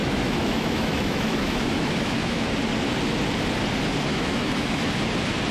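Hermeus Chimera turbine-based combined-cycle engine running on a test stand: a steady, even rushing noise of its exhaust that holds level throughout.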